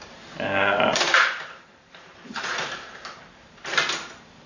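Table hockey game's player rods being pushed, pulled and turned to play a pass. A short rattling buzz comes about half a second in, followed by four short scraping rasps about a second and a half apart.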